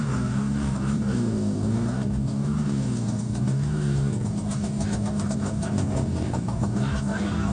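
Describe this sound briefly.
Motorcycle engine revving repeatedly.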